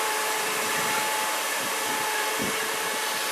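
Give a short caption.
Sawmill saw and log-handling machinery running.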